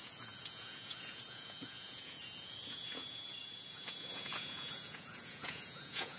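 Steady chorus of night insects in tropical forest: several high shrill tones held without a break, with a few faint clicks scattered through.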